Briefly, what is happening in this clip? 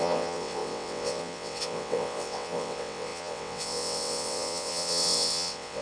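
A scuba diver breathing through a regulator underwater.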